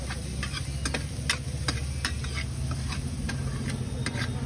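Long steel ladle stirring and scraping chopped vegetables frying in a steel kadhai, with irregular sharp clinks of ladle on pan and light sizzling, over a steady low rumble.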